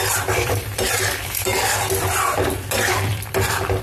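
Metal spatula scraping and stirring thick red chili-garlic chutney in a metal kadai, a stroke about every second, with the paste frying and sizzling in its oil. The oil has separated out, the sign that the chutney is fully cooked.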